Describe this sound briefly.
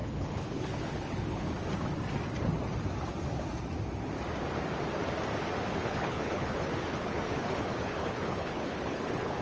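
Ocean surf rushing over and breaking against rocks, a steady wash of water.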